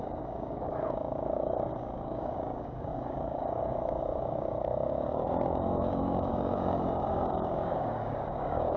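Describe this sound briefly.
Quad bike (ATV) engine running while riding over snow, rising and falling with the throttle in repeated surges.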